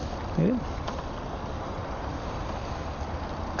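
Steady rushing noise with a low rumble, the wind and road noise of moving along a street. There is a short voiced sound about half a second in.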